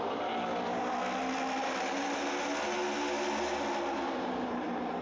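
A pack of Japanese auto race motorcycles, their 600 cc four-stroke twin-cylinder engines running at full throttle as they race in a group. The sound swells as the pack passes closest, loudest about two and a half to three and a half seconds in, then eases off.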